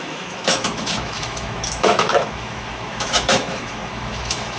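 A few short sharp metallic clicks, the loudest about two seconds in: clecos being pulled out of the aluminium rudder skin.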